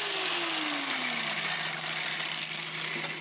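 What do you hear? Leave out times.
Angle grinder with a cut-off wheel cutting and trimming rusted sheet steel of a pickup's cab corner and inner rocker.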